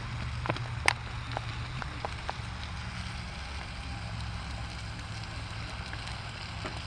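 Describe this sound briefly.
Sliced onions, bell peppers and carrots sizzling in oil in a cast-iron dutch oven.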